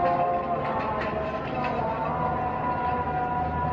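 Passenger train rolling slowly through a station on the loop line, wheels clicking over the track, with a low rumble that grows toward the end. A held tone fades out within the first second.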